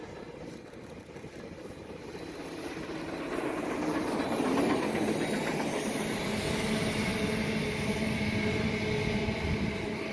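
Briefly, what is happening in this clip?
Queensland Railways C17 class steam locomotive and its train of carriages passing close by on the rails.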